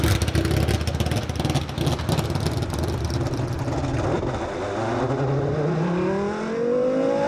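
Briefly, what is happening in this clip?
Prost Formula 1 car's V10 engine running hard.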